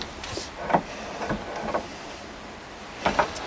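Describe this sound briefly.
Light metal clinks and knocks as a keyway broach and shims are handled and seated in a gear bore on an arbor press.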